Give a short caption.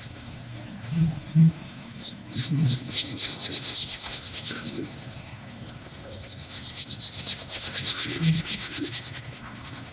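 Brown felt-tip sketch pen scribbling over paper: a fine, scratchy rubbing in rapid back-and-forth strokes, fading and swelling as the colouring goes on.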